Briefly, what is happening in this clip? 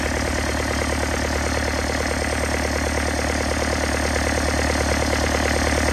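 Yanmar 4TNV98 four-cylinder turbo diesel idling steadily on a test run.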